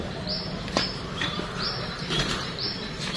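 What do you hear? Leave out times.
Birds chirping.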